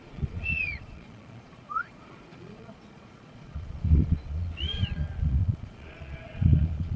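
Sheep in a moving flock bleating, with a couple of long wavering bleats in the second half. Two short high chirps sound about a second and one and a half seconds in.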